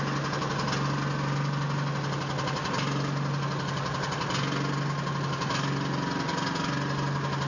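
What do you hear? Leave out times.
Engine of a vintage machine running steadily at an even speed, with a strong low hum and no revving.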